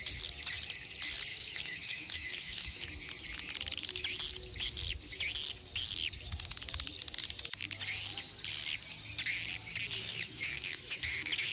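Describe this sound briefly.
Swiftlets calling, a dense, continuous twittering chorus of high chirps made up of adult and chick calls, the kind of sound used to lure swiftlets to a nesting house.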